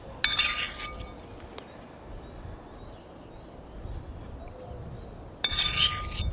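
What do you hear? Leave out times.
A spoon clinking against a pan and dishes while pastry toppings are served: a few light clicks.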